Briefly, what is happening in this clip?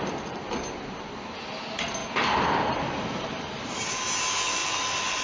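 Metal rigging hardware clanking and scraping as a shackle and a chain hook are handled.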